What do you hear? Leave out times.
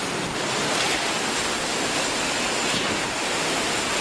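Steady wash of surf breaking in a rough inlet, with wind buffeting the microphone.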